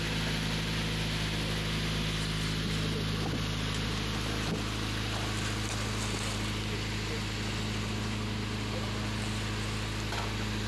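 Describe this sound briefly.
Fishing boat's engine running steadily, an even low drone.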